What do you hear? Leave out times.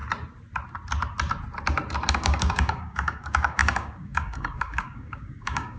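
Akko 3098S mechanical keyboard keys clacking.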